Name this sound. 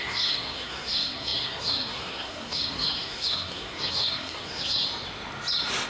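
bird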